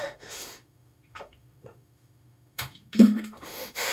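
A person gasping and breathing hard through the mouth between gulps of a foul-tasting drink from a plastic bottle, with a few faint swallowing ticks in the middle. About three seconds in comes a loud voiced groan, followed by more heavy breaths.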